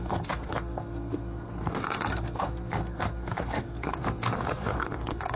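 Irregular clicks, taps and knocks of a hand handling the phone close to its microphone.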